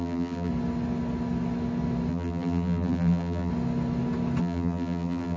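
Steady mechanical hum with a low drone and even background noise, unchanging throughout.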